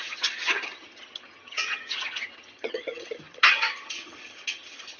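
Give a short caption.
Scattered light clinks and taps of stainless-steel plates and small bowls as food is eaten by hand.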